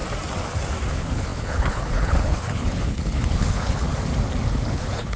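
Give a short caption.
Wind buffeting the microphone during a ski run through fresh powder, with the hiss of skis sliding through the snow coming and going.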